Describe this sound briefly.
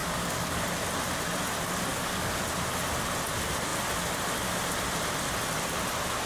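Heavy rain falling steadily, an even hiss of rain on surfaces.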